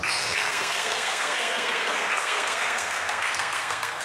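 Applause breaking out just after a futsal goal, starting suddenly about a quarter second in.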